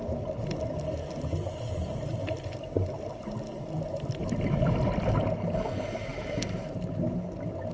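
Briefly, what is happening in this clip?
Scuba diver breathing through a regulator underwater.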